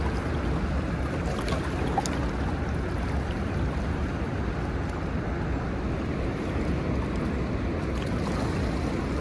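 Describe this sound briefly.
Steady rush of fast-flowing river current below a dam, with wind on the microphone.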